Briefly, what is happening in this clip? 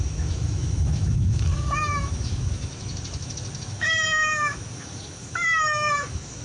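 Domestic cat meowing repeatedly.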